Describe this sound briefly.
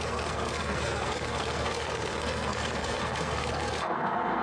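Engines of tracked military vehicles running as the vehicles are driven off railway flatcars.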